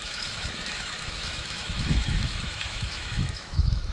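Low rumbling bumps on a body-worn microphone, three or four of them in the second half, over a steady outdoor hiss.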